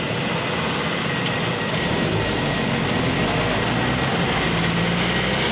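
Cars driving past close by on an asphalt road, engines and tyres growing gradually louder toward the end, over a steady hiss.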